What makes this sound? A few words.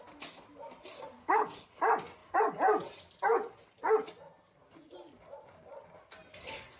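dog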